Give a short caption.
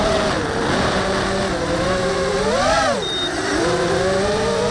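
Multirotor drone's electric motors and propellers whining as it flies, the pitch rising and falling with the throttle.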